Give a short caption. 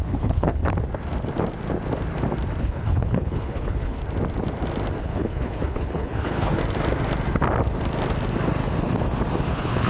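Wind buffeting the microphone of a camera riding on a moving bike, over a low, rough road rumble.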